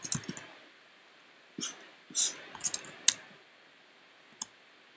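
Scattered, irregular clicks of a computer mouse and keyboard, a quick cluster at the start and several more about two to three seconds in, with single clicks near the end.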